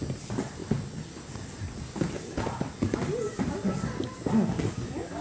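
Irregular thuds and slaps of gloved punches and kicks landing during kickboxing sparring, mixed with footsteps on the gym mats. Voices talk in the background from about halfway through.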